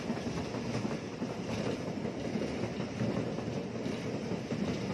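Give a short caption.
Passenger train wheels running over the track at speed, heard from inside a coach: a steady rumble with frequent sharp clickety-clack clicks from the rail joints.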